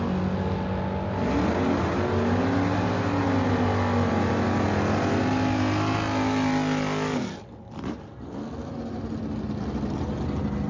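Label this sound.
drag car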